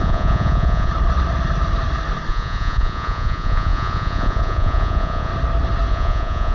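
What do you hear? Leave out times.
Wind buffeting the microphone and water rushing and spraying past the hulls of a Maricat 4.3 catamaran sailing at speed.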